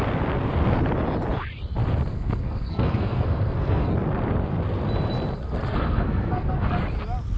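Airflow buffeting a camera microphone on a pole during a tandem paraglider flight: a loud, rough, steady wind rush, briefly easing about one and a half seconds in and again about two and a half seconds in.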